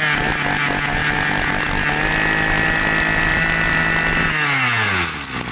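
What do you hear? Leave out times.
Maruyama brush cutter's small two-stroke engine idling.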